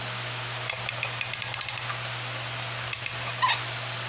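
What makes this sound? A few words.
pliers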